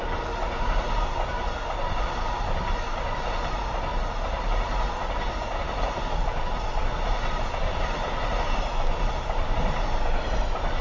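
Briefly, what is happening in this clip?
Container freight train rolling past at close range behind an electric locomotive, its wagon wheels clattering over the rails with a steady high ringing whine over the noise.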